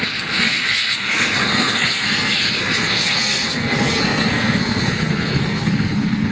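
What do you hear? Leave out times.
LMS Black Five 4-6-0 steam locomotive, a two-cylinder engine, working hard with a rapid exhaust beat that grows steadily louder as it approaches.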